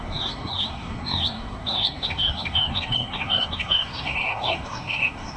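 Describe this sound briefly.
Northern mockingbird singing: a long run of varied phrases, each repeated several times before switching to the next, from slurred whistled notes to a fast even trill and a quick buzzy chatter.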